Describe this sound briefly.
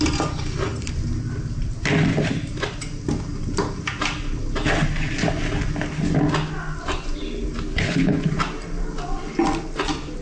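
Whole peeled potatoes dropped one at a time into an aluminium pot of meat broth, giving irregular knocks and clatter against the pot.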